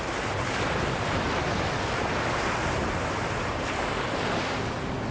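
Small sea waves washing up on a sandy beach, a steady surf hiss that swells again about three and a half seconds in.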